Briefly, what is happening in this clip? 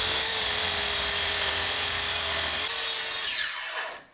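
Kreg plunge track saw started up and spun up to speed.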